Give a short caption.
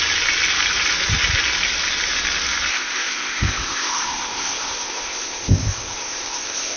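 Marinated prawns sizzling in hot ghee in a pan, loudest as they go in and slowly settling as the pan cools. Three short low thumps come along the way.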